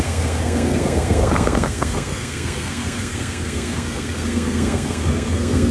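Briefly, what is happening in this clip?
Rigid inflatable speedboat running fast over open water: a steady low engine drone under rushing water and wind buffeting the microphone, slowly getting louder. A few short thuds come through.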